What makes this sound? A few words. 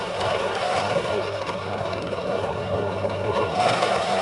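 drill press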